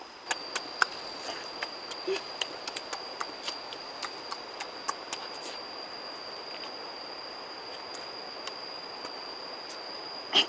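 Eating a banana up close: scattered short wet clicks and smacks of biting and chewing over a steady high-pitched whine. Near the end comes a quick run of louder clicks and thuds.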